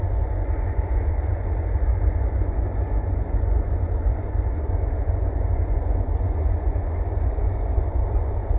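Distant rail yard din: a steady low rumble of diesel locomotives working in a freight hump yard, with no distinct clanks or squeals standing out.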